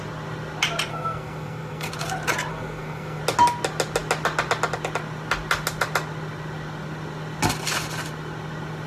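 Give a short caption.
Kitchen utensils and dishes knocking and clinking.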